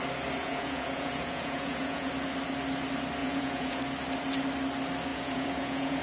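A steady machine hum over an even hiss, with two or three faint ticks about three and a half to four and a half seconds in.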